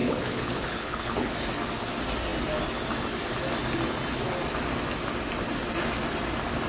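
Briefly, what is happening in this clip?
Potato fries deep-frying in hot canola oil: a steady, low sizzle of bubbling oil.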